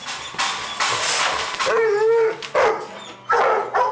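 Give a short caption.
Labrador retriever barking repeatedly in short bursts.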